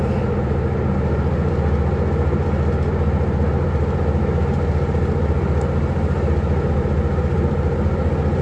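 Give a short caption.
MR-class diesel multiple unit under way, its diesel engine running with a steady low drone.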